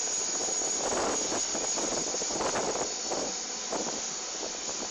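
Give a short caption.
Jet airliner engines running with a loud, steady, high-pitched whine.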